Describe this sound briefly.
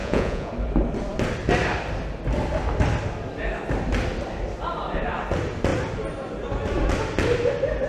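Irregular thuds of boxing gloves landing and feet striking the ring canvas during an exchange of punches, mixed with shouting voices from ringside in a large hall.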